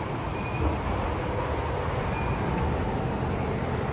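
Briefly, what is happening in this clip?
MTR Tsuen Wan Line M-train running on the line: a steady, loud rumble of wheels and running gear with a faint shifting whine.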